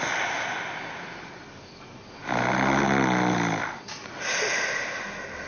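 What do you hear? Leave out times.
A man snoring heavily in his sleep.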